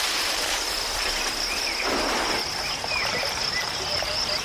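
Steady chorus of insects trilling high, with water splashing twice as an elephant sprays itself at bath time, once at the start and again about two seconds in. A few faint bird chirps sit under the trill.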